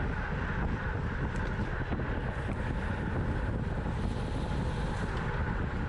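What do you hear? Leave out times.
Wind buffeting a bicycle-mounted camera's microphone at racing speed, about 25 to 28 mph. The rushing noise is loud and steady.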